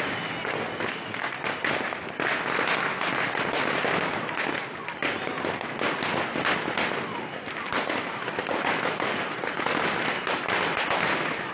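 Firecrackers and fireworks going off in a dense barrage of sharp bangs and cracks, many a second, overlapping without a break.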